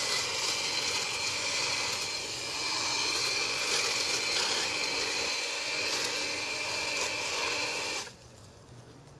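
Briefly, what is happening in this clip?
Makita 18-volt cordless hedge trimmer with a 22-inch blade running steadily while cutting through vines and brush.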